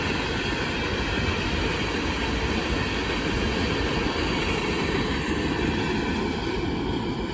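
Freight train's steel-wheeled aggregate hopper cars rolling past on the rails: a steady, dense rumble of wheels on track.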